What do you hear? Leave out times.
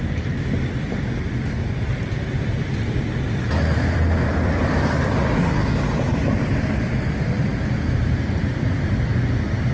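Road traffic: a steady low engine hum with vehicles passing.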